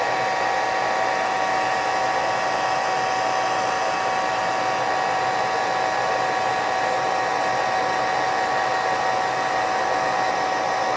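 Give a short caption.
Handheld hair dryer running steadily, blowing on wet paint to dry it.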